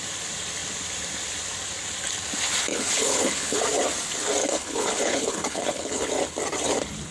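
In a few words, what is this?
frying food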